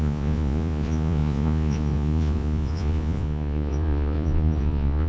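Safari ride truck's engine running with a steady low hum and rumble, heard from aboard the truck.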